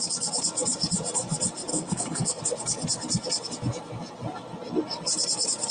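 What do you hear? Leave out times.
Marker scribbling on a paper sketch pad in quick back-and-forth strokes, filling in a small dark patch.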